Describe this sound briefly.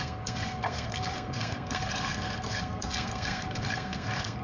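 Chopsticks stirring dried baby sardines (gomame) in a dry, oil-free frying pan.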